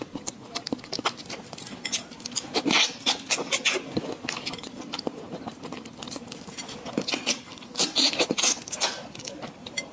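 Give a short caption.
Close-miked mouth sounds of eating raw marinated mantis shrimp: wet sucking, smacking and chewing in scattered short bursts, with quieter stretches between.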